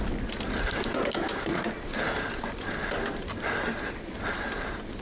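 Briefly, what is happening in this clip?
Mountain bike ridden fast along a dirt forest singletrack: tyres rolling over the trail, with the chain and frame rattling and clicking over bumps all the way through.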